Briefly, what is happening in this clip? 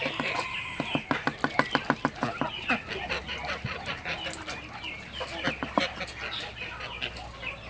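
Farmyard poultry calling: a busy, continuous run of short repeated calls.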